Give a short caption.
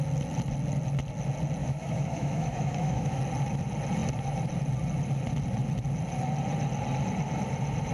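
Steady vehicle running noise from a ridden two-wheeler: a constant low hum with a higher whine that slowly rises and falls in pitch as the speed changes.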